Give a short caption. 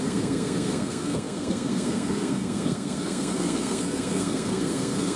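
Passenger train running steadily at speed, heard from an open carriage window: a continuous rumble of wheels on the rails with air rushing past.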